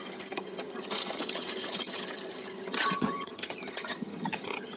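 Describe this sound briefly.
Scattered metallic clinks and knocks as a swage block is handled on a steel hand truck.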